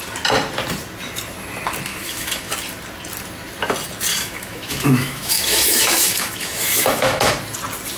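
Spoons and chopsticks clinking against plates, bowls and a plastic food container as food is served at the table: a handful of sharp separate clinks, with a quick cluster near the end.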